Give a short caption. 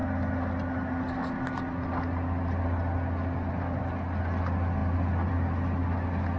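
John Deere tractor's diesel engine running steadily under load as it pulls a pipe-laying ripper through wet ground.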